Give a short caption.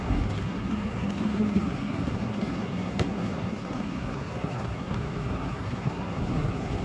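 N-scale model freight train running around the track: a steady rattling rush of small wheels on rail over a faint motor hum, with a few light clicks.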